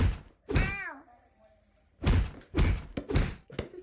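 A string of dull thuds as a doll is knocked about on the floor close to the phone: one just after the start and a quick run of them in the second half. A child's short wordless squeal about a second in.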